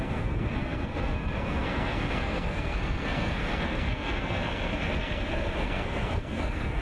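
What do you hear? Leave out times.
Steady rush of jet aircraft noise under heavy wind buffeting on the microphone: the distant four-turbofan engines of a C-17 Globemaster III transport.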